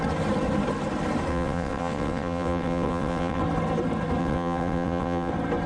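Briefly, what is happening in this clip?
50 hp outboard motor idling steadily.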